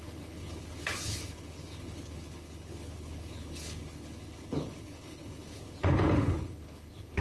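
Rummaging in a lower kitchen cabinet and taking out a glass jar: a short click about half a second in, then loud clunks and clatter about five and a half seconds in and again near the end, over a steady low hum.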